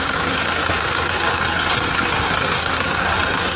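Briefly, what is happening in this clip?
Kubota tractor's diesel engine idling steadily.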